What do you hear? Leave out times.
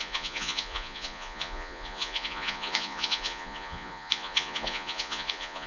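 Typing on a computer keyboard: a faint, quick, irregular run of key clicks as a sentence is typed.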